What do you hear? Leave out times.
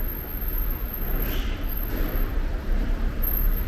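Steady low rumble of a car moving slowly through an underground parking garage.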